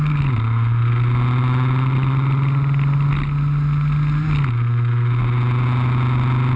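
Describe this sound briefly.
Lambretta scooter's two-stroke RB20 engine running under way, heard from on board over a steady hiss. Its pitch eases up and down through a bend, climbs steadily under acceleration.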